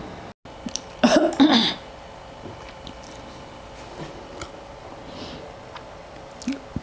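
A person clears her throat once, about a second in, with a short, loud rasp. Under it runs a steady low hum, with a few faint clicks.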